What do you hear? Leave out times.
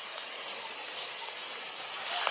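Steady high-pitched insect drone over a hiss.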